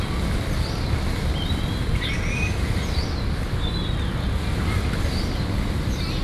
醉月湖, National Taiwan University - Bird sounds and Goose calls
At the university, Bird sounds, Goose calls, pigeon
Da’an District, Taipei City, Taiwan